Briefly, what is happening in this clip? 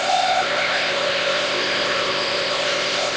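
DeWalt router on an X-Carve CNC machine running steadily at speed with a constant whine, fitted with a 3/8-inch cutter to bore clearance holes in a plywood board.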